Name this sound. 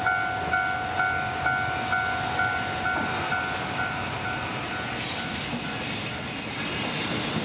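freight train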